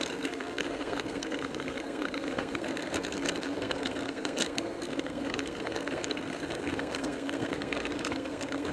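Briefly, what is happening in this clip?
Road bicycle rolling at speed in a group: a steady whir from the tyres and chain drivetrain, with a few sharp clicks along the way.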